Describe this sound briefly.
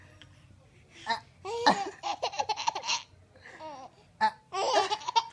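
Baby laughing in four or so bursts, each a quick run of pulsing laughs, with short pauses between them.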